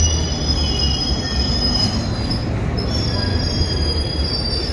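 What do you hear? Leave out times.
London Underground S Stock train at the platform squealing in high tones, several at once, in three stretches over a low rumble.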